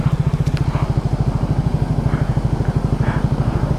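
KTM Duke motorcycle engine running at low revs with a steady, rapid pulsing beat as the bike is ridden slowly over rough gravel and mud.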